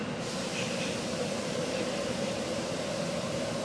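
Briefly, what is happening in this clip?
Running noise inside a Tokyo Metro 1000 series subway car, a Toshiba IGBT-VVVF train with permanent-magnet motors, in the tunnel: a steady rumble of wheels on rail, with a faint tone that slowly rises in pitch.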